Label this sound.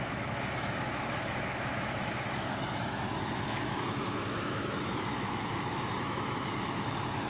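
fire engine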